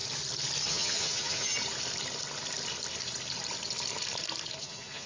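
Mutton stock (yakhni) poured from a jug into a pot of browned mutton: a steady splashing rush of liquid that tapers off over the last couple of seconds.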